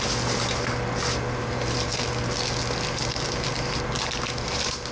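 Irregular rustling and small crackles from hands handling a Ken doll up close, pulling the beanie off its head.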